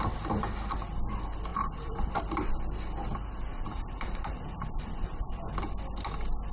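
Light, irregular clicks and taps of a loom hook working rubber bands against the pegs of a plastic band loom, over a steady low hum.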